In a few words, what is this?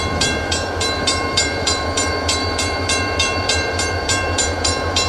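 diesel locomotive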